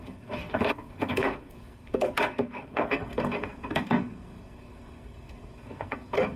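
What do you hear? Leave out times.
Tongue-and-groove pliers clicking, knocking and scraping against a plastic water heater drain valve as the valve is screwed into the tank.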